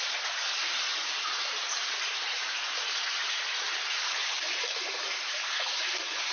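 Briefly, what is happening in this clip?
Steady rush of running water in an open-air rock hot-spring bath.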